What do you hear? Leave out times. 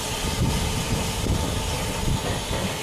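LMS Black Five steam locomotive moving slowly, with low rumbling and a few knocks.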